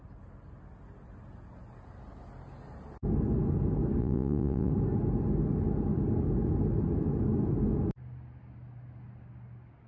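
Jet airliner cabin noise in flight: a loud, steady rush of engines and airflow with a low rumble. It cuts in abruptly about three seconds in and stops just as abruptly about five seconds later. It comes between quieter stretches of steady street and outdoor ambience.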